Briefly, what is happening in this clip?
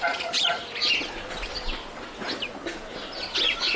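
Farmyard ambience: many small birds chirping throughout.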